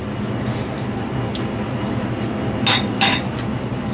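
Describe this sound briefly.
Metal fork and spoon clinking and scraping against a ceramic soup bowl.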